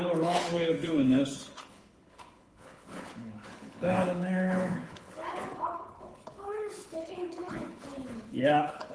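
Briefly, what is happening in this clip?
Voices talking, over scattered scraping and rustling as a spoon stirs popcorn in a plastic pail and a spatula scrapes a sticky mix out of a pan.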